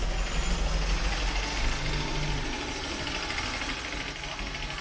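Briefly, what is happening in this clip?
Street traffic.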